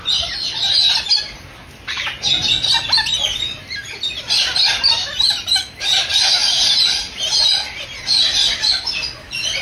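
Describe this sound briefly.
Galahs (pink-and-grey cockatoos) squawking in repeated harsh bursts, with wings flapping. The calls come and go in runs, with a few quieter spells between them.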